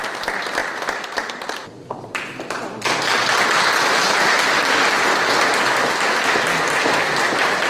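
Audience applauding, a dense patter of many hands clapping. It dips briefly about one and a half seconds in, returns louder about a second later, and eases off slightly toward the end.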